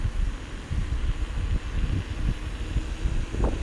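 Wind buffeting the action camera's microphone as a mountain bike rolls fast along a paved road, a loud, gusty low rumble mixed with tyre noise on the asphalt.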